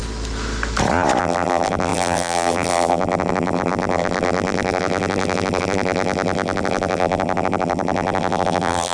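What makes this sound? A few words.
chainsaw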